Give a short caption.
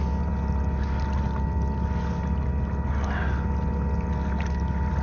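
Bixpy J-2 electric motor pushing a kayak, a steady whine over a constant low hum, with water hissing along the hull.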